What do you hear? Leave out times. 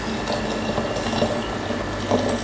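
Hot water being poured from a stainless-steel kettle into the glass lower bulb of a Cona vacuum coffee maker: a faint, steady trickle of filling.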